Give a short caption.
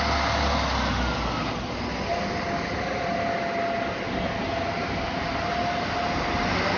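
Diesel engine of an SNCF TER X 73500-type railcar (Alstom Coradia A TER) idling.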